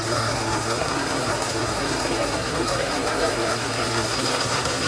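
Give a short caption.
Metal lathe running steadily, its motor and drive humming evenly as the chuck spins a coupler threaded onto all-thread to check how true it runs.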